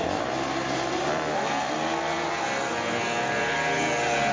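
Several racing quad (ATV) engines running hard together, their overlapping pitches gliding up and down as the riders rev and shift.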